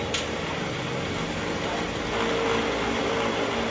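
Cotton candy machine running: its spinning head and motor give a steady hum and whirr over a noise haze, and a steady tone strengthens about halfway through. The machine runs smoothly and quietly.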